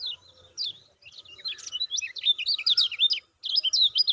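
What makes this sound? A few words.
white-eye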